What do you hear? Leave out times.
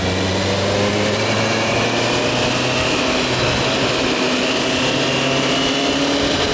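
Honda CBR650R's inline-four engine pulling away.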